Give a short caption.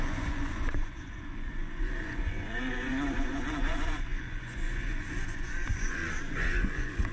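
KTM SX 150 two-stroke single-cylinder motocross bike engine racing, its pitch climbing and dropping again and again as the throttle is opened and shut, with brief lifts off the throttle.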